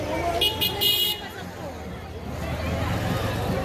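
Two short vehicle horn toots close together, about a second in, over the chatter of a street crowd.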